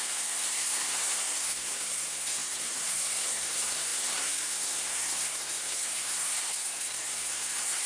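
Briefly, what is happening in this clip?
Heavy rain falling steadily through a thunderstorm.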